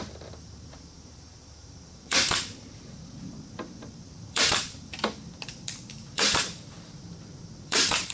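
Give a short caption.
Porter-Cable nailer driving nails into an oak frame.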